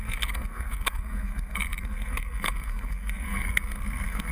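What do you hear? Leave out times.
Wind buffeting the microphone and mountain bike tyres rumbling over a loose gravel track on a descent, a steady heavy noise.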